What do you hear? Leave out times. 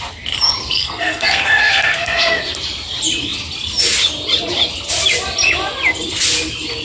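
Small birds chirping, many short overlapping chirps and calls.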